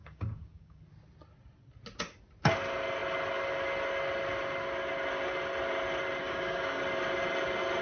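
Benchtop milling machine's spindle motor switched on with a click about two and a half seconds in, running with a steady whine and a high whistle that rises in pitch over a few seconds, then cutting off abruptly near the end. A few light knocks come before it starts.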